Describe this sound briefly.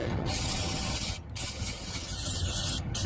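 Aerosol can of carburetor cleaner (2+2 Instant Gum Cutter) spraying into an engine's air intake duct to clean out oil.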